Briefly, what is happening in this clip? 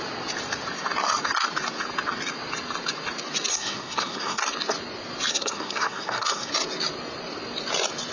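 Raccoon eating turtle food from a dish: faint, irregular crunches and clicks in quick clusters as it chews.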